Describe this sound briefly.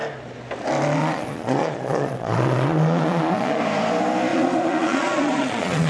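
Rally car engine revving hard as it comes down the gravel stage and passes close, its pitch climbing and dropping with the gear changes.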